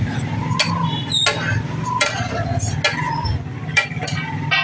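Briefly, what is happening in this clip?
Metal spatula clanking and scraping on a large flat iron tawa at irregular intervals as boneless chicken is stirred in bubbling oil. A low steady hum runs underneath.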